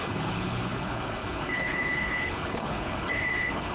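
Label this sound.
reversing beeper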